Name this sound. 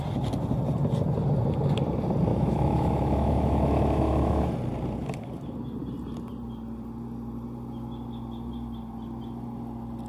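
excavator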